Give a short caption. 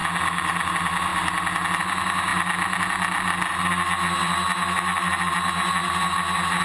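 A multirotor drone's electric motors and propellers whir steadily, heard from the camera on the drone itself. A high whine wavers slightly in pitch as the motors adjust.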